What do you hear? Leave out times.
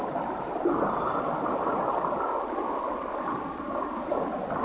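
Shallow rocky stream flowing over stones, a steady rush of water with small irregular gurgles. A thin, steady high tone runs above it throughout.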